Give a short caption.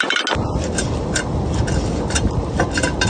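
Light metallic clinks and handling noise as a spin-on oil filter is fitted by hand under a diesel truck.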